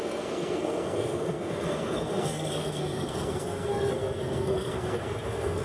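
A Czech Railways class 242 electric locomotive hauling passenger coaches passes close by at speed: a steady rolling rumble of wheels on rail, with low humming tones running through it.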